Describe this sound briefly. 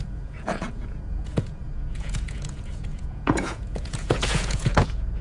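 Irregular knocks and taps, some sharp and single, some in short clusters, over a steady low hum.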